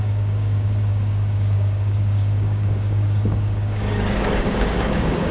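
Sherp's Kubota diesel engine running with a steady low hum. About four seconds in, the sound cuts abruptly to a louder, rougher engine run.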